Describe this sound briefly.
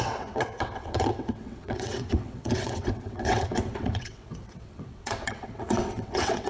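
Ratchet wrench clicking in quick repeated strokes while the brake-plate cap screws are loosened.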